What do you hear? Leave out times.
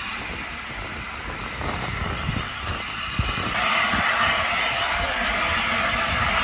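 Standing steam locomotive hissing steadily.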